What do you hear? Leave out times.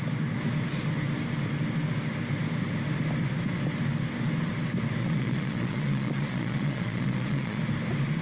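Steady low rumble and hiss of a vehicle cabin.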